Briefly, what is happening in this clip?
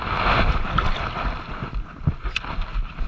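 Wind buffeting the microphone over water sloshing and splashing around the wading angler, with a few small clicks.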